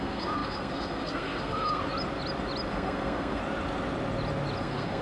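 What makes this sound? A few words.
bird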